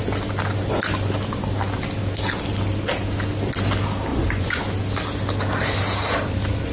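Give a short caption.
Close-up mouth sounds of a person biting into and chewing a soft steamed momo dumpling: scattered wet smacks and small clicks throughout.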